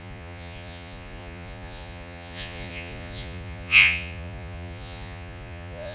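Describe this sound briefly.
Several birds chirping and calling in short quick notes.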